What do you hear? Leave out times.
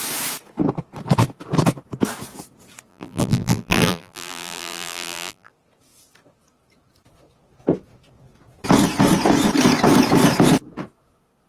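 Short handling sounds cut one after another with dead silences between: rice pouring into a clear plastic bin, plastic clicks and knocks as a folding foot-bath tub is handled, and cleaning powder pouring into a toilet bowl.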